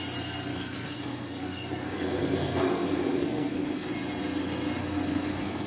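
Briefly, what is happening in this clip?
Meat band saw running with a steady mechanical whine as mutton ribs and bone are fed through the blade.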